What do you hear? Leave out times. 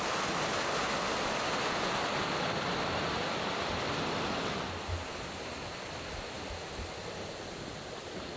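Fast stream rushing down a steep stone-lined channel, a loud steady rush of white water.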